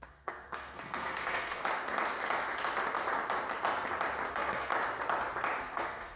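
Audience applauding: a few claps about half a second in build quickly into steady applause, which dies away near the end.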